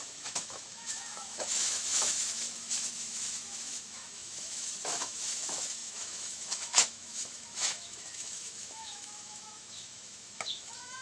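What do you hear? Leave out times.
Black plastic garbage-bag sheeting crinkling and rustling as it is handled on a bamboo-stick kite frame, with irregular sharp clicks and crackles, busiest in the first two-thirds.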